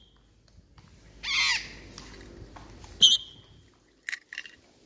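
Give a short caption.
Parrot calling in flight.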